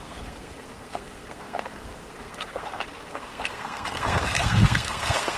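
Spotted hyenas wading in a shallow pool: faint drips and small splashes at first, then louder sloshing and splashing from about four seconds in as they start to walk through the water.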